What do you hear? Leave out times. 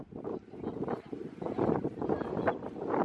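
Strong gusty wind buffeting a phone's microphone, rising and falling unevenly.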